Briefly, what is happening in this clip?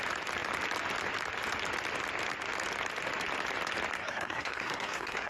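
Stadium crowd applauding, a dense steady patter of many hands clapping.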